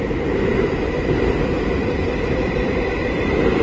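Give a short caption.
New York City Subway 7 train running through the tunnel, heard from inside the car: a loud, steady rumble of wheels on rail.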